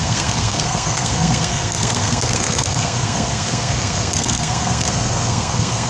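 Steady background hum and hiss with a few short, faint clicks in the middle.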